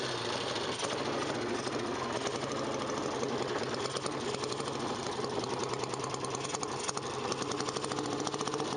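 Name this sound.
motorcycle engine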